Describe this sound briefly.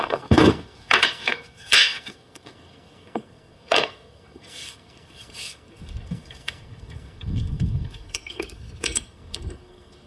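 Steel rule cutting dies clicking and clinking as they are handled and laid out on a leather hide on the bed of a press.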